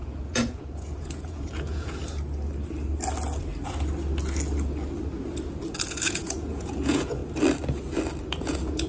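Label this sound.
fork on plate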